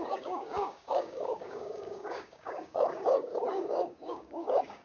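American Bully dogs barking repeatedly, short barks coming in quick succession with a few brief gaps.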